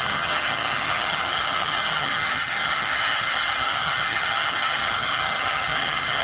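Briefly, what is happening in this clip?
Handheld electric heat gun blowing steadily, an even fan-and-air hiss with a faint high whine, as it is swept over windshield protection film to heat and shrink it.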